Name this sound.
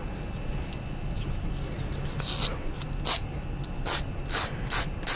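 sanding file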